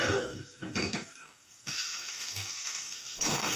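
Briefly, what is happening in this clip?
Okra stir-fry sizzling in a metal kadhai while a metal spatula scrapes and knocks against the pan in repeated stirring strokes, some with a short metallic ring.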